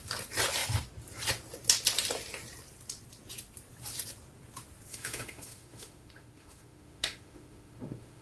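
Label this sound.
slime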